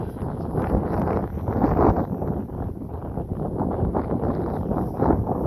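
Wind buffeting the microphone, a rough rumbling noise that rises and falls in uneven gusts.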